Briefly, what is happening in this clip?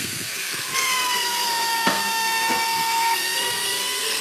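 Handheld trim router running at high speed, its whine dipping in pitch each time the bit bites into the wood and rising again as the load eases, while it cuts a slot into a wooden beam. A few sharp knocks stand out above the whine.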